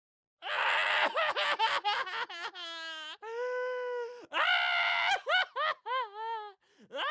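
A person crying hard: after a second of silence, choppy gasping sobs give way to long, high held wails and falling sobs, and a new wail rises near the end.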